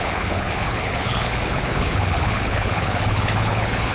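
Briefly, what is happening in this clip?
Heavy rain pouring steadily onto a flooded street, an even hiss.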